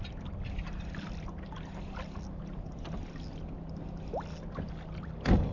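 Choppy water lapping against a kayak hull under a steady low rumble, with faint scattered clicks. A single sharp thump about five and a half seconds in is the loudest sound.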